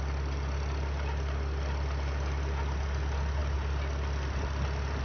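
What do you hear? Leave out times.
Caterpillar D2 crawler tractor's four-cylinder diesel engine running steadily with a deep, even hum as the crawler drives along.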